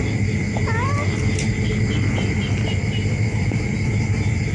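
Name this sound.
cat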